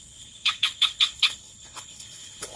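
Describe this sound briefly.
A frog calling.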